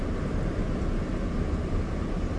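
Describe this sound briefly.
Scania DC9 five-cylinder diesel engine of a Scania K230IB coach running steadily under way, a low drone with road rumble.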